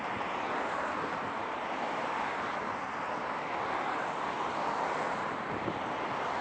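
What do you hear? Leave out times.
Steady road-traffic noise from cars passing close by.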